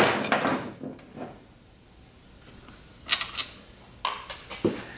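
Metal clunks and rattles as a Treadle-Vac power brake booster is worked loose from a car's firewall, with a loud rattle in the first second and a few sharp knocks later on.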